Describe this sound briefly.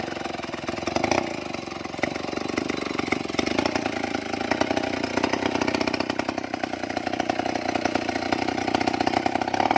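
Stihl 070 two-stroke chainsaw running, ripping a log lengthwise into slabs.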